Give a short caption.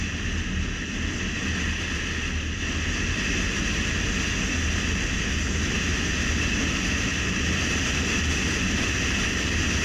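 Car driving at speed on a winding road.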